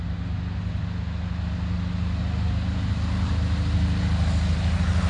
Sound effects > Vehicles
An AD-4 Skyraider passing by. Recorded at the Military Aviation Museum at Virginia Beach in Summer 2021.